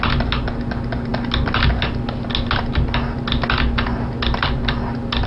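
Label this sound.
computer input devices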